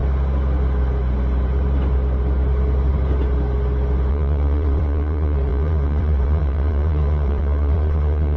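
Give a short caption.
Heavy diesel engines of an excavator and a stuck dump truck running steadily: a continuous low drone with a steady, slightly wavering whine above it.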